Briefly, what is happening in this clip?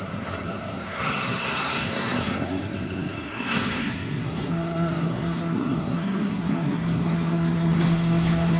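CNC wood-turning lathe running with a steady motor hum while its cutter shapes a spinning wooden blank.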